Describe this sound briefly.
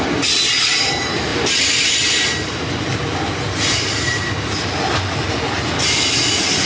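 Container freight train passing close by, its wagons rolling past with a steady rumble and clatter.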